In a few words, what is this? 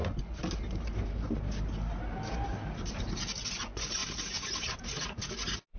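jigsaw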